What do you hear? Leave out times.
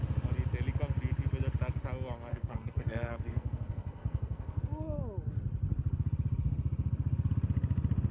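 Motorcycle engine running steadily while under way, a continuous low rumble with wind noise on the microphone.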